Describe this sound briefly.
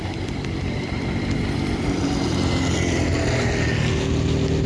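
A motor passing by.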